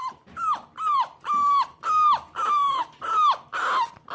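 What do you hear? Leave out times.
A puppy whining over and over.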